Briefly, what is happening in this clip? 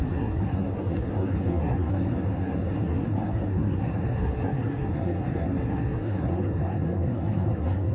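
Airbus A321 cabin noise on descent: a loud, steady drone of engines and airflow with several humming tones.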